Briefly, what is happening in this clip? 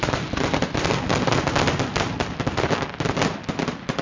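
Fireworks finale.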